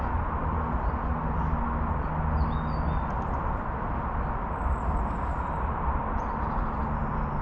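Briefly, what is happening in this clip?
Small birds chirping now and then, short high calls scattered through a steady outdoor hiss.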